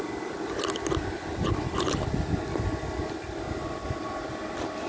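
Steady low mechanical hum holding several constant tones, like a running engine or machine, with a few short clicks in the first two seconds.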